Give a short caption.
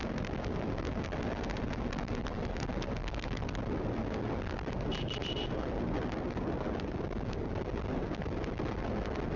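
Motorcycle riding at road speed: the engine hums under loud wind rushing and buffeting on the microphone.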